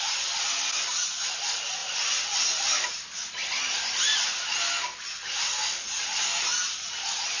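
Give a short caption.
1/10-scale electric RC drift car motor whining, rising and falling with the throttle as the car slides around the track.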